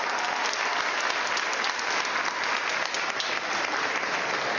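Crowd applauding steadily, a dense wash of many hands clapping.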